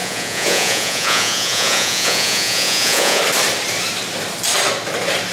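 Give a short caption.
Two Lego combat robots fighting: the electric motors of their drives and spinning weapons whine, rising and falling, while the spinners and Lego plastic parts clatter and knock against each other many times.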